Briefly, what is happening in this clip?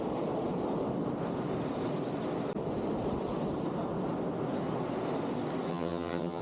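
Ocean surf breaking and washing up the sand at the water's edge, a loud steady rush that swells and eases.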